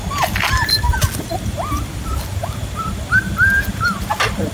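Small dog whimpering in a run of short, high whines that bend up and down in pitch, with a few sharp clicks among them.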